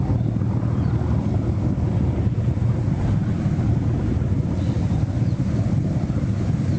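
Steady low rushing of an artificial whirlpool churning in a circular pool of black water, mixed with wind buffeting the microphone.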